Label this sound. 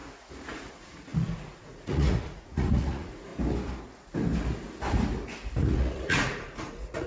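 footsteps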